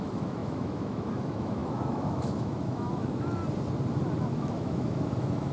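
Steady low outdoor background noise with faint, indistinct voices in it.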